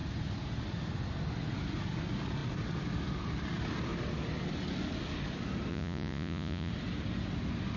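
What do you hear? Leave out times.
Steady engine and road noise from a moving motorcycle, heard from its pillion seat: a continuous low rumble with tyre hiss on a wet road.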